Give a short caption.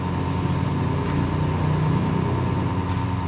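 Aerosol spray paint hissing from cans of bronze-gold paint, heard first over a steady machine hum.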